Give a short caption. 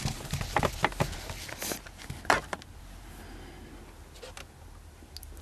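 Whiteboard eraser wiped across a whiteboard in quick strokes, with scattered knocks and taps against the board.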